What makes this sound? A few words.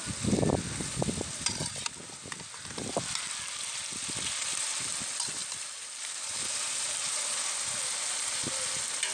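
frying food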